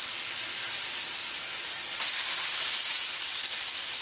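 Pork chops sizzling on a hot Blackstone steel griddle top, a steady frying hiss. The sizzle steps up about two seconds in as the second chop goes down.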